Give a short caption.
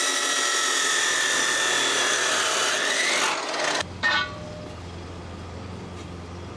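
Abrasive metal chop saw cutting through steel railing bar with a high whine.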